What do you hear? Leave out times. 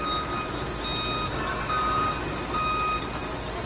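Semi-truck tractor unit reversing under a drilling-rig trailer, its diesel engine running with a reverse alarm beeping over and over.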